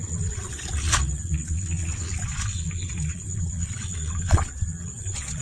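Hands working mud and shallow water, with soft sloshing and two sharp knocks, one about half a second in and one past the middle, over a steady low rumble.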